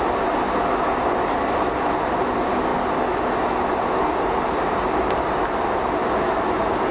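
Steady, loud rumble of a light-rail car running along the track, heard from inside the passenger car, with a single sharp click about five seconds in.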